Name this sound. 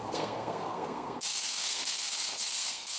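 spray gun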